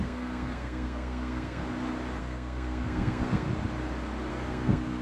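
Tour boat's motor running with a steady hum, and a few brief low thumps from wind on the microphone.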